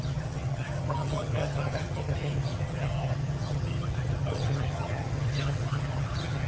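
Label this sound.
car traffic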